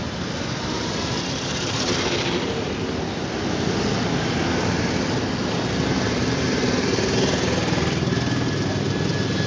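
City road traffic: the small engines of passing auto-rickshaws and motorcycles running close by over a steady traffic rumble.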